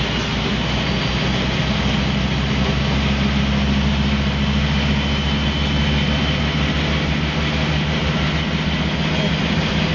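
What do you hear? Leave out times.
Scania N230UB bus heard from inside the passenger saloon while under way: its rear-mounted five-cylinder diesel engine running with a steady low drone that shifts pitch a little now and then, over a constant road noise.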